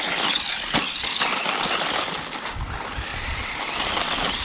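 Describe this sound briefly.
Small brushed electric motor and gears of a 1:18-scale DEERC 9300 RC truck driving up a hill.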